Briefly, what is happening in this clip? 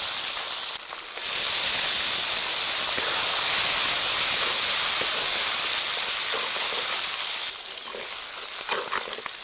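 Hot oil sizzling in a wok while a wooden spatula stirs and scrapes the frying spices and masala, with many short scrapes and taps against the pan.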